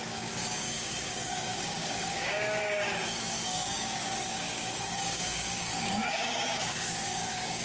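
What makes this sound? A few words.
sheep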